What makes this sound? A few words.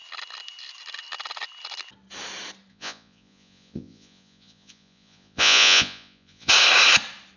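deburring tool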